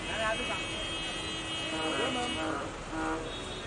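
A vehicle horn held for about two and a half seconds, then a short second blast, over steady street traffic noise.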